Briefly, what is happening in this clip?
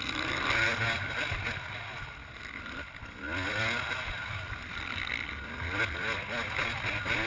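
Yamaha YZ250 two-stroke motocross engine revving hard and shifting up again and again.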